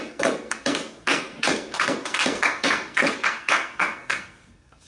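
Audience clapping to welcome a speaker, a quick even run of claps at about four a second that stops about four and a half seconds in.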